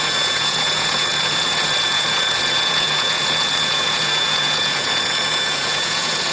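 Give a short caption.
Small electric motor and gearing of a scale-model Volvo L220E wheel loader running steadily, a high whine over an even hiss.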